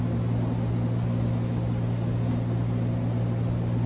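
Steady electric motor hum, a low drone with a second tone above it, over an even hiss of moving air.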